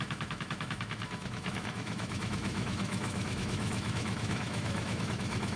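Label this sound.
slicer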